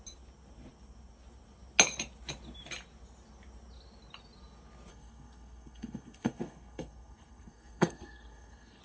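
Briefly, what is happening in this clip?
Metal parts of a lead-casting setup being handled on a workbench.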